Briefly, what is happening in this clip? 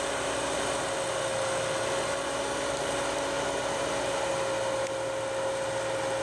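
Farm tractor engine running steadily at a constant speed, with a strong steady whine, while its front-end loader arm carries one end of a heavy half-pole stringer.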